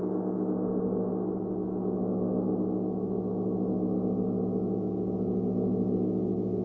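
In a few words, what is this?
gong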